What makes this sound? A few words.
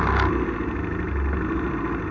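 vehicle engine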